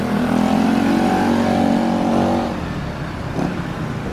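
Motor scooter engine accelerating away, its pitch rising for about two and a half seconds before it fades into street traffic noise.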